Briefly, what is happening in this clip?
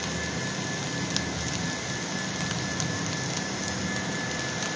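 Thin-sliced potatoes frying in mustard oil in a kadhai: a steady sizzle with faint scattered crackles, the potatoes about half fried with turmeric just stirred in.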